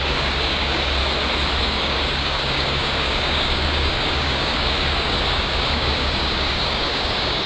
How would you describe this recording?
Below the viaduct, The sound of water streams, Traffic Sound, Bird calls